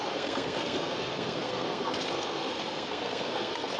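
Cabin noise of a moving Alexander Dennis Enviro400 double-decker bus, heard from the upper deck and sped up fourfold, so the engine and road noise blur into a steady rushing hiss. A few sharp clicks stand out, the loudest near the end.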